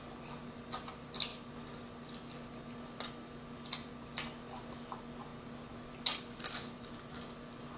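Close-miked eating of a fried chicken wing: scattered short wet clicks and crunches from chewing and from fingers pulling at the fried meat, with quiet stretches between. The loudest come at the very start and again about six seconds in.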